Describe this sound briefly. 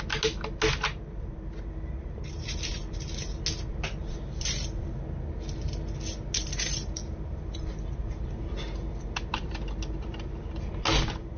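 Plastic keyboard parts being handled during cleaning.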